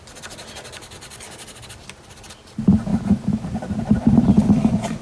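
Pencil shading on a paper postcard: faint light strokes at first, then about three seconds in a run of quick back-and-forth scratching strokes.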